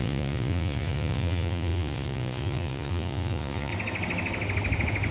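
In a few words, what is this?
vehicle engine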